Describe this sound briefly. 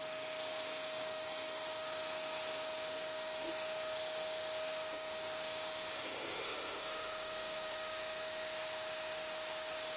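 Dyson DC24 upright vacuum cleaner running at full speed: a steady whine over rushing air.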